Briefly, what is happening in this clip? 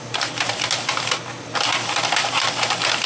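Sentro 22-needle plastic circular knitting machine being hand-cranked.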